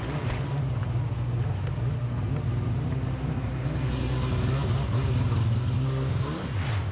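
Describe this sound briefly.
Stand-up jet ski's engine running at speed, with water rushing and spraying off the hull and wind on the microphone.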